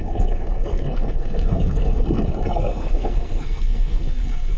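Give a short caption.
Scuba diver breathing through a regulator underwater.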